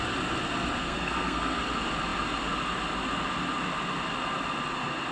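Tool and cutter grinder running, with the cutoff wheel spinning free and the motorized work head turning the chuck: a steady motor whine and hum over a hiss, with no cut being made.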